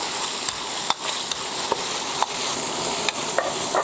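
Diced pork sizzling in a wok of hot rendered pork fat, stir-fried with a metal ladle. The ladle clicks and scrapes against the wok several times over a steady hiss.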